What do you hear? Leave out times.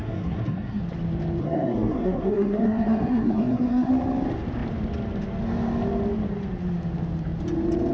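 Lotus Elise's four-cylinder engine heard from inside the cabin under hard driving on an autocross course.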